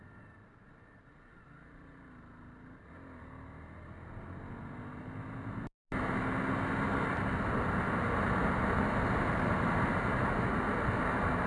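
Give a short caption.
Honda CBR250 motorcycle riding at speed, with heavy wind rush over the microphone and the engine running underneath.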